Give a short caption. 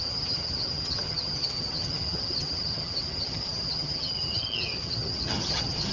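Forest ambience: a steady, high, fast-pulsing insect trill.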